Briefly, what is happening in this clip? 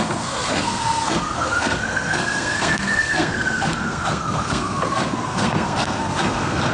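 LMS Fowler 3F 'Jinty' 0-6-0 tank engine 47279 starting away.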